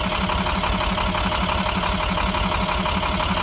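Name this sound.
diesel engine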